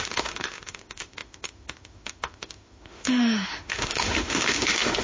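Quick small plastic clicks and light rustling from toy packaging being handled by hand, sparse at first and busier in the second half. A short falling vocal sound comes about three seconds in.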